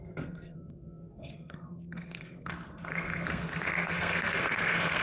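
Audience applauding in a large hall, starting about three seconds in and building up to steady clapping.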